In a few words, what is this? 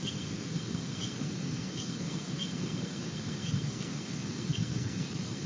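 bird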